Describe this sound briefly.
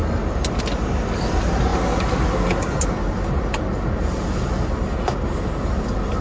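Car road and engine noise heard from inside the car.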